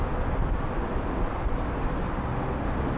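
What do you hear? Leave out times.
Car being driven through city streets.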